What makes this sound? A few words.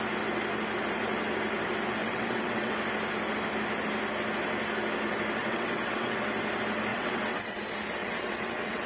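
band saw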